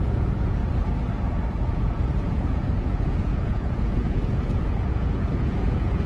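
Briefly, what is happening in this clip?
Steady road and engine noise inside the cab of a 2001 Ford E-350 camper van cruising at highway speed.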